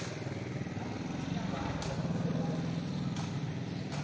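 A steady low engine hum with a fast even pulse, over which a rattan sepak takraw ball is kicked with three sharp knocks: one at the start, one about two seconds in and one past three seconds. Faint voices murmur underneath.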